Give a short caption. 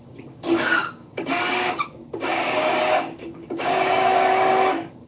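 Kitchen blender running in several short loud pulses, blending steamed yellow squash with milk for pancake batter.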